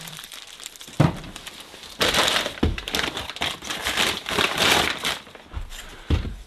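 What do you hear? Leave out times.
Intermittent knocks, clatter and crinkling from hands-on installation work.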